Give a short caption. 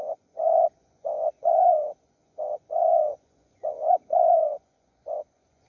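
Spotted dove cooing.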